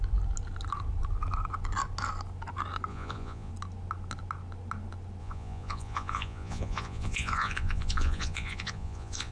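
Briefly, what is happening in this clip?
Close-miked mouth sounds of a Dum Dum lollipop being sucked and turned in the mouth: scattered wet smacks and clicks of the hard candy against lips and teeth.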